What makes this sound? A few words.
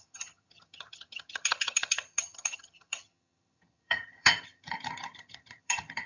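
fork on glass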